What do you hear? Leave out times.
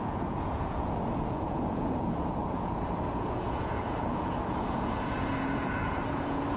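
BMW F80 M3's twin-turbo straight-six driving through an M Performance titanium exhaust.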